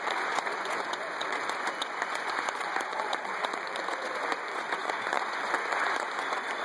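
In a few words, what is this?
applause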